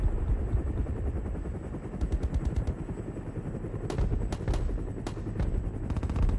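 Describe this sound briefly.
Semi-automatic pistol shots at an outdoor range, fired one after another at an irregular pace through the whole stretch, with more shots going off along the firing line. A steady low rumble lies under the shots.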